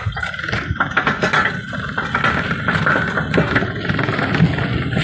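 Bicycle rolling over a rough dirt path: tyres crunching over the ground while the bike rattles with irregular clicks and knocks, the sharpest about one and two and a half seconds in.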